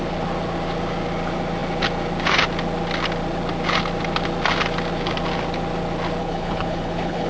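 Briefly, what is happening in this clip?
Steady hum heard inside a car standing still.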